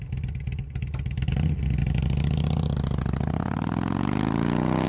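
Motorcycle engine running with a rapid pulsing beat, getting louder about one and a half seconds in, then revving with a slowly rising pitch through the second half.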